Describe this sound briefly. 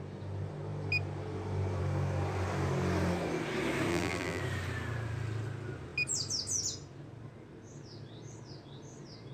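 Caged white-eye (pleci) singing in loud bursts of rapid, high-pitched twittering, with shorter soft phrases between them.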